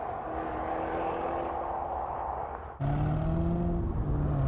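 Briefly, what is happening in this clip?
2023 Range Rover P615 SV's twin-turbo V8 running through a QuickSilver sport exhaust with its valves open, driving toward the microphone.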